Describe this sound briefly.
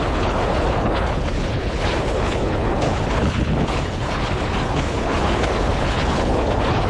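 Wind buffeting a boat-mounted camera's microphone in a steady, heavy rumble, over the hiss and splash of water rushing past a Nacra F18 catamaran's hull.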